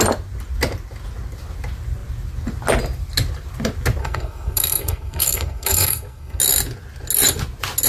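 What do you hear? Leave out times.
Socket ratchet wrench clicking in quick runs of short strokes while backing out the cylinder head bolts of a small air-cooled lawnmower engine.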